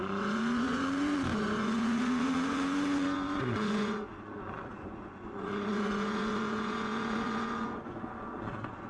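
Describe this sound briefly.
Loud tuned BMW N55 turbocharged straight-six in a 135i pulling hard. Its note climbs sharply through the gears.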